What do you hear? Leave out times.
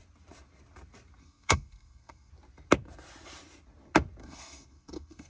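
Plastic A-pillar trim of a Volkswagen Golf Mk8 being pushed back onto the pillar: light rubbing and rustling of the trim.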